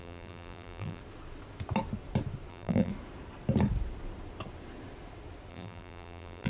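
A handful of light taps and clicks as blueberries are set down one by one on a ceramic serving plate. The loudest taps fall about one and a half to three and a half seconds in.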